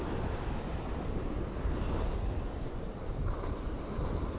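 Big waves breaking and surf washing up the sand at the water's edge, swelling louder about two seconds in and again later, with wind buffeting the microphone. The angler takes the waves for a passing boat's wake.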